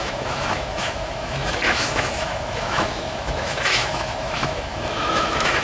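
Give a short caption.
Glossy pages of a thick hardcover comic omnibus being turned by hand.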